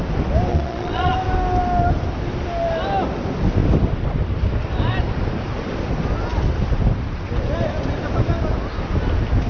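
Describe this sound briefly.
Whitewater rushing and splashing around an inflatable raft running a river rapid, with wind buffeting the microphone. A few brief voices call out now and then.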